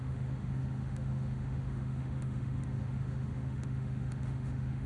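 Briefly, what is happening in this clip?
Vehicle engine idling steadily, a low even hum with no change in speed.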